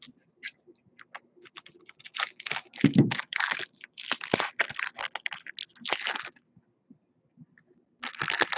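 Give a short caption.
Foil trading-card packs crinkling and tearing open in hand, in several bouts of crackling with small clicks and taps in the gaps.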